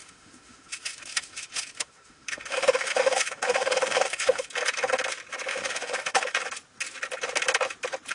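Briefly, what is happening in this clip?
Hand tools being worked on the underside of a car: irregular bursts of rapid clicking and rattling.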